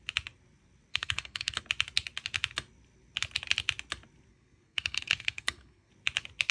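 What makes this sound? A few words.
mechanical keyboard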